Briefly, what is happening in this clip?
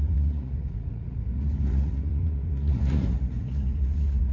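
A bus running along the road, heard from inside on the upper deck, with its engine note rising and falling as it speeds up and slows.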